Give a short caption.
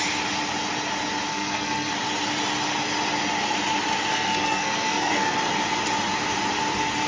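Small flat-die poultry feed pellet mill running under load, pressing feed mash into pellets: a continuous mechanical running noise with a steady hum.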